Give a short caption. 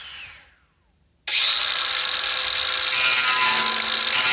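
Angle grinder cutting into the steel lid of a drum.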